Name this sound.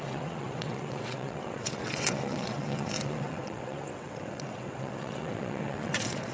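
fishing reel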